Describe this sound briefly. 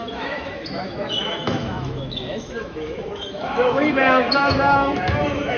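Live basketball play on a hardwood gym court: the ball bouncing, short high sneaker squeaks, and voices calling out, all echoing in the large gym.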